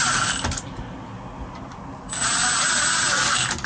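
A Milwaukee M12 Fuel cordless power ratchet runs in two short bursts, its motor whirring with a steady high whine, as it drives fasteners on a steering column. The first burst lasts under a second and the second about a second and a half.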